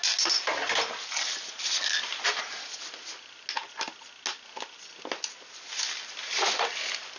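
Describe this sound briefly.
Hand tools and metal parts clinking and rattling as they are handled.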